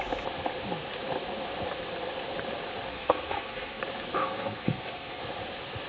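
Underwater ambience heard through an underwater camera: scattered irregular clicks and crackles over a steady faint hum.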